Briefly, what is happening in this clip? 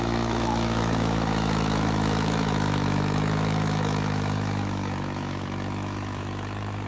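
A heavy engine running.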